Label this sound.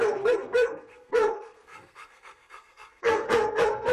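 dog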